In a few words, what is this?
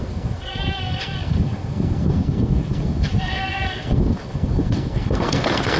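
goat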